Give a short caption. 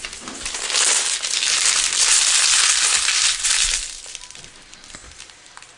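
Foil trading-card pack wrappers being torn open and crinkled by hand, in repeated bursts of rustling and crackling.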